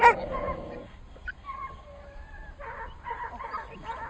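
Young dogs on leads barking and yipping as a protection-training helper agitates them: one loud, sharp bark just after the start, then shorter yips and whines about three seconds in.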